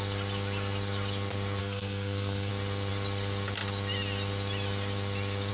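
Steady electrical hum with a thin high whine, broken by two sharp clicks and a short clatter about two thirds in as a spring-loaded desoldering pump is handled and set down on the workbench.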